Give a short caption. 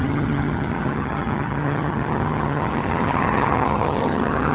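Heavy lorries and a tour bus passing close on a highway: diesel engines and tyre noise, with a vehicle horn sounding.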